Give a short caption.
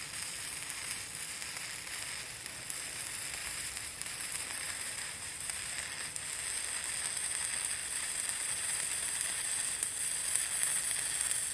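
Shielded metal arc (stick) welding.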